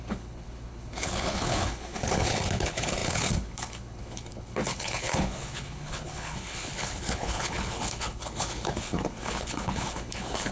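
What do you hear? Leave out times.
Cardboard case box being handled on a table: scattered scrapes and knocks.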